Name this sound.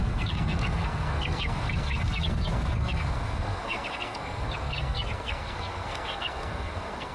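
chickens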